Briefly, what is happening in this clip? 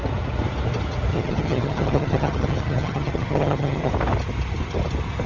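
Auto-rickshaw engine running as the three-wheeler drives along, heard from inside the open cab: a steady low drone with road noise.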